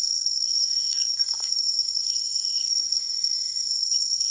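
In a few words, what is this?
rooster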